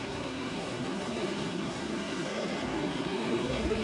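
Steam-hauled passenger train running, heard from a carriage window: a steady rumble of wheels on rails that grows slowly louder.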